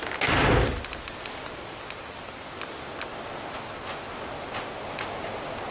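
A door in a small plywood hut being moved: one short, loud rumbling knock about half a second in, then a few faint light clicks.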